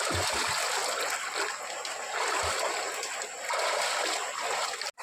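Water splashing and sloshing as a child swims and kicks in a shallow river pool, with a few dull low thumps. The sound cuts out for a moment about five seconds in.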